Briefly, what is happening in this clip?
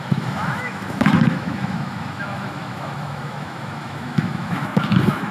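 A goalkeeper kicks and volleys a football hard, one ball after another, each strike a sharp thump.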